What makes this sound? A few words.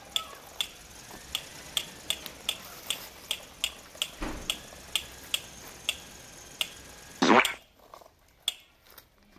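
toy tractor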